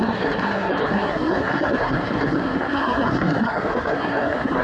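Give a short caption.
Shallow creek water rushing and gurgling over rocks close to the microphone, with a few short knocks and splashes.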